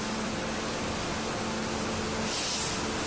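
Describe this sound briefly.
Steady loud hum of a hydraulic die forging hammer's power unit, one low tone with its overtone over heavy machine noise.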